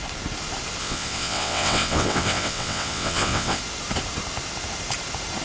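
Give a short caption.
Handling noise around a glass terrarium: scattered light clicks, taps and rustles over a steady hiss.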